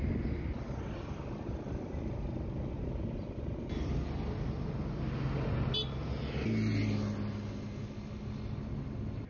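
A motorcycle engine passes close by about six and a half seconds in, loud at first and then fading as it moves away, over a low rumbling street background. A short sharp click comes just before it, and the sound cuts off abruptly near the end.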